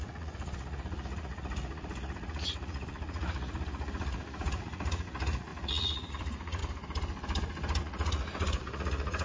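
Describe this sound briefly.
Diesel tractor engine running, a steady rapid knocking thump.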